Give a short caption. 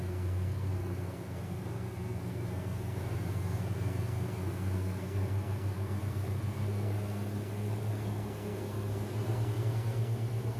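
Speed boat's outboard engine running at speed, a loud steady low drone with pulsing.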